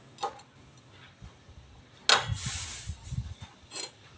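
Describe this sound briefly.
Metal-on-metal clinks and taps as a metal square is handled against a welded galvanised pipe frame.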